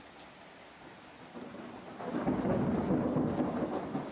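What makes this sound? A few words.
thunderstorm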